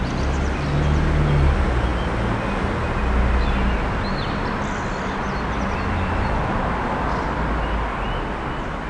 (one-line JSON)
{"title": "Innsbruck, vogelweide, Waltherpark, Österreich - Frühling im Waltherpark/vogelweide, Morgenstimmung", "date": "2017-03-14 05:44:00", "description": "walther, park, vogel, weide, vogelgezwitscher, autoverkehr, stadtgeräusche, singende vögel, winterzeit gegen 5:44, waltherpark, vogelweide, fm vogel, bird lab mapping waltherpark realities experiment III, soundscapes, wiese, parkfeelin, tyrol, austria, anpruggen, st.", "latitude": "47.27", "longitude": "11.39", "altitude": "575", "timezone": "Europe/Vienna"}